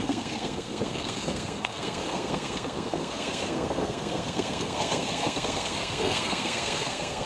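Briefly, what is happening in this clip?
Wind blowing across the microphone over the wash of sea waves: a steady rushing noise.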